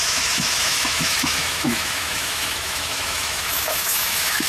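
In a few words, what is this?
frying food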